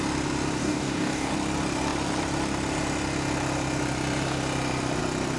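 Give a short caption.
ATV engine running under way, steady for most of the time.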